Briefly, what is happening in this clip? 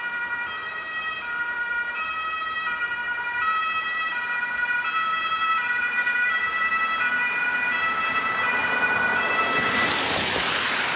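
German two-tone emergency siren (Martinshorn) on an approaching emergency doctor car, switching back and forth between two pitches.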